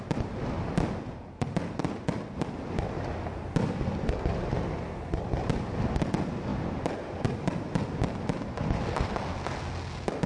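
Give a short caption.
Aerial fireworks shells bursting in a dense string of sharp bangs and crackles.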